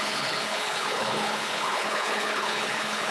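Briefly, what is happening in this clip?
BZT PFE 1500-PX CNC router running a milling job: a steady motor rush.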